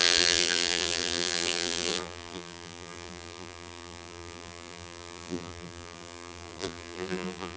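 Whole red snapper sizzling loudly in hot frying oil, dropping suddenly about two seconds in to a quieter steady sizzle of potato slices frying. A few clacks of the metal skimmer against the pan come in the second half.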